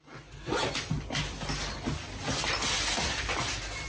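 Rustling and irregular clicks and knocks of an overstuffed hard-shell suitcase being pressed down to shut it, starting a moment in, with one sharper click about three seconds in.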